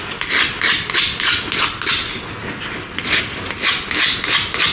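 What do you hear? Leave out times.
Hand-sanding the edges of a small plywood knob with sandpaper.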